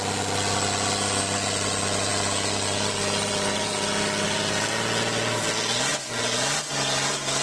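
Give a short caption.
John Deere diesel farm tractor pulling a weight-transfer sled.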